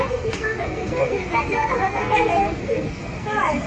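Indistinct voices of children and other people talking and calling out in the background.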